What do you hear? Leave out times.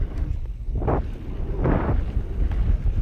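Mountain bike ridden fast over a rough dirt trail: wind buffeting the microphone in a steady low rumble, with frequent knocks and rattles from the bike over bumps.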